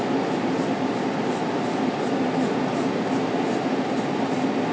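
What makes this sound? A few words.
paintbrush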